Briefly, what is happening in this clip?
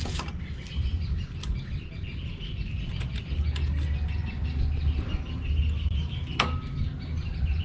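Scattered light metallic clicks and clinks from handling an aluminium alloy motorcycle side stand and its small fittings, over a steady low rumble and faint birdsong.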